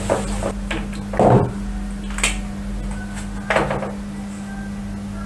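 Whiteboard duster rubbed across the board in about six short scrubbing strokes, each a brief knock-like rub, the loudest about one and a half seconds in, over a steady low hum.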